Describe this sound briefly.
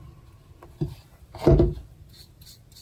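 Paintbrush rubbing paint onto a canvas in soft, scratchy strokes.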